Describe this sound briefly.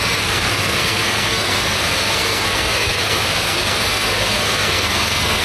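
Steady hiss of rushing water, unchanging throughout.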